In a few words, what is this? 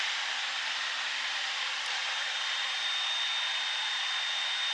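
router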